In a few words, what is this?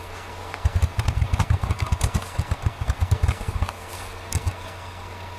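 keyboard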